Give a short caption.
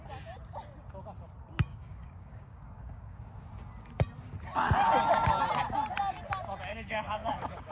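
A volleyball being struck by players' hands and forearms in a rally.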